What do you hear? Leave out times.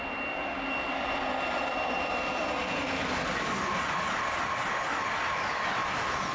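Amtrak Alstom Avelia Liberty (Acela 21) high-speed test trainset passing through the station at full track speed, about 165 mph. A rushing rumble builds as it approaches, is loudest as it goes by.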